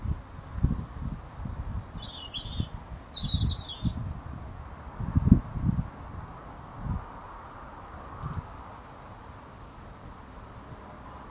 Pairc Nan Craobh, Isle of Skye, Regno Unito - Wind and Birds in Skye.
Quiet morning in the Isle of Skye. The birds chirp in funny ways, the wins blows slower than the storm of the day before. Rec with Tascam DR-05.